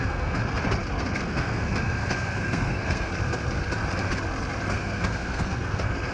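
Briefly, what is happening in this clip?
Motorcycle engine running continuously under way.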